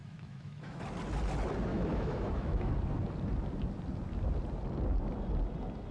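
Steady rain falling; about half a second in, a loud clap of thunder breaks out and rolls on for several seconds before fading.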